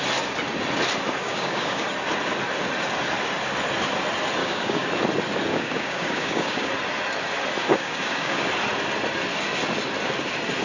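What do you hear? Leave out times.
Freight cars of a manifest train rolling past at trackside: steady rumble of steel wheels on rail, clacking over the joints.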